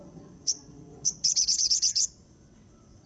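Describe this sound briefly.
Sogon songbird calling.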